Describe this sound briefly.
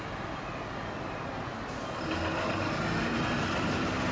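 Emergency vehicles driving on a city street: engine and tyre noise.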